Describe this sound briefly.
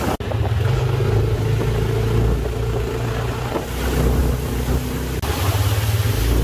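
Off-road vehicle engine running while riding, its low drone shifting up and down in level, with wind buffeting the microphone.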